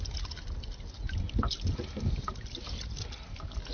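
Water dripping and trickling off a netted crab trap as it is hauled up out of the water, over a steady low rumble, with a few light knocks.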